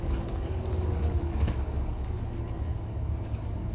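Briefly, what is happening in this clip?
Inside a moving Scania N94UB single-deck bus: the rear-mounted diesel engine gives a steady low rumble, with a faint whine that slowly falls in pitch and light rattles from the cabin fittings.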